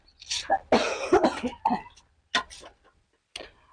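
A person coughing several short times, mixed with a little indistinct speech.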